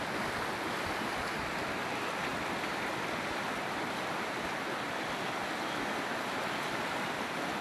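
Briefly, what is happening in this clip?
Fast-flowing muddy stream rushing steadily over rocks, a constant even wash of water noise.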